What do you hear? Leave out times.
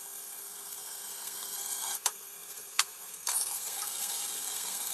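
Drill press motor running with a steady hum while a twist drill bores into a thick steel plate: two long stretches of cutting noise.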